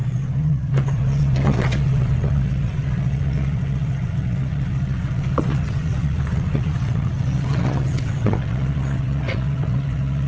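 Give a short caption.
Jeep Wrangler TJ engine crawling a rock ledge.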